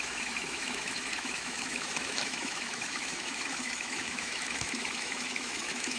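Steady rush of running water, cutting off suddenly near the end.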